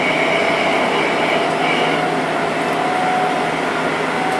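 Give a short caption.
Hankyu electric commuter train running, heard from inside the front of the car: a steady running noise with a high whine.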